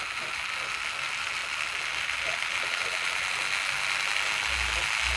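Small 6 V DC gear motor running with a steady gear whir that grows gradually louder as the supply voltage is turned up and the motor speeds up.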